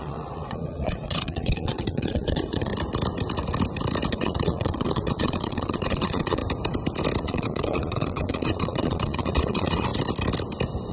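Ground fountain firework spraying sparks, hissing with dense, rapid crackling. It starts with a few scattered pops, builds to continuous crackling about a second in, and cuts off suddenly near the end.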